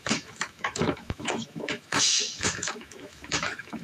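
Hard plastic clicks and knocks as a Bluetooth headset unit and its clamp are pressed and fixed onto a motorcycle helmet shell, with a brief scrape about two seconds in.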